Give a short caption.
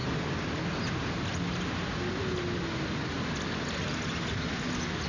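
City park ambience: a steady low rumble of distant traffic with a noisy bed, broken by scattered light clicks and taps.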